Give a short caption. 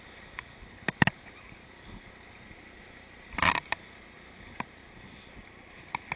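Whitewater rapids rushing steadily around a kayak.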